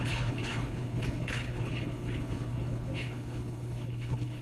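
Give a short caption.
Romaine lettuce leaves being cut from the plant: a few short, sharp clicks.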